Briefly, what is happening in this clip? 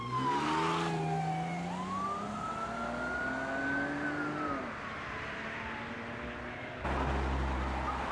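Several police and ambulance sirens sounding as the units pass, overlapping one another. Mostly slow wails rising and falling.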